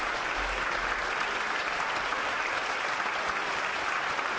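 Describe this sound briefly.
Concert audience applauding, a steady, dense clapping that does not let up.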